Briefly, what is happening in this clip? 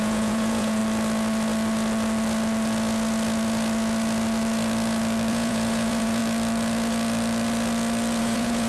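Yamaha MT-125's 125 cc single-cylinder four-stroke engine running under steady throttle on the move, its note rising slowly and evenly in pitch as the bike gathers speed, over a steady rushing noise.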